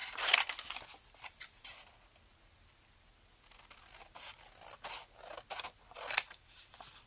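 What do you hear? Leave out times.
Hand scissors snipping through cardstock and paper, a string of irregular cuts with paper rustling between them.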